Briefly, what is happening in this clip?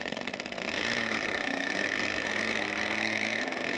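Small two-stroke model aeroplane engine being started.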